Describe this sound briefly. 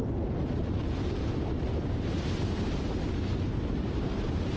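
Wind buffeting the skydiver's camera microphone while descending under an open parachute: a loud, continuous rushing roar with a heavy low rumble, swelling and easing in gusts.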